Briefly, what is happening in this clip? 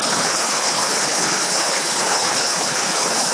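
Small waterfall: white water pouring steadily down a narrow rock cascade, an even, unbroken rush.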